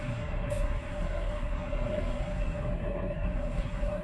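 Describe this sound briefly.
Loud steady rumble of a large ferry's machinery and ventilation on the open deck, with a constant mid-pitched whine running through it and wind buffeting the microphone.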